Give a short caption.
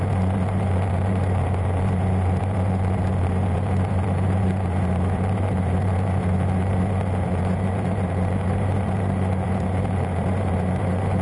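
Airbike ultralight's engine and propeller in level flight, a steady low drone that holds the same pitch and level throughout.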